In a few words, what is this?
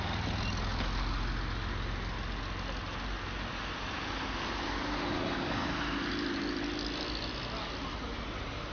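cars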